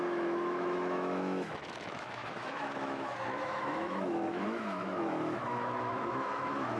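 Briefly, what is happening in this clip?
Nissan 180SX's turbocharged four-cylinder engine running at high revs while drifting.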